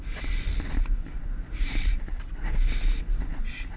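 Skis hissing and scraping through snow in a series of quick turns, about one hiss a second, with a low wind rumble on the helmet camera's microphone.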